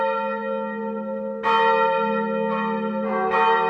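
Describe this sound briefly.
Church bells ringing over a steady hum.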